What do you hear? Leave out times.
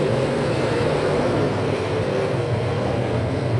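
A pack of UMP dirt modified race cars running their V8 engines hard around a dirt oval. The engine noise is loud, dense and continuous, and its pitch keeps rising and falling.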